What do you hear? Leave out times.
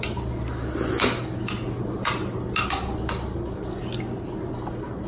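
Metal spoon clinking against a glass bowl of tomato and onion salad as it is scooped from.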